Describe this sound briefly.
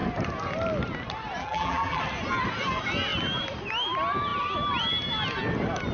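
Indistinct, high-pitched voices of girls and spectators shouting and calling out across a soccer field, many overlapping with no clear words.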